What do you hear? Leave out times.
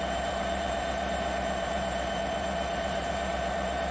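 Norfolk Southern EMD SD70ACe diesel locomotive.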